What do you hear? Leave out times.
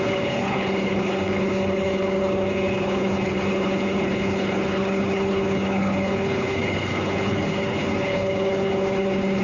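Rice husk grinding plant machinery running: a loud, steady machine hum with several held tones over a rushing noise.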